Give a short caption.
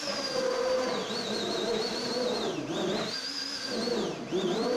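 Hand-held immersion (stick) blender running in a pot of liquid broth and chickpea-flour gravy base. Its motor whine swings up and down in pitch as it works through the liquid.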